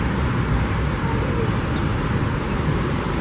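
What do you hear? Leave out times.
Outdoor ambience: a steady low rumble and hiss.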